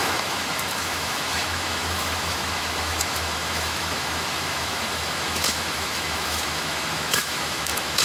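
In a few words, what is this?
branch snapping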